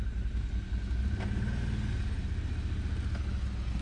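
Off-road vehicle engine running with a steady low rumble while a stuck quad is towed up out of a mud ditch on a strap. The rumble swells briefly a second or so in, and there is one short knock about one and a half seconds in.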